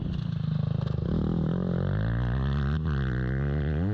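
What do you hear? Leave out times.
2001 Honda CR250's single-cylinder two-stroke engine heard from on board, revving up and down repeatedly.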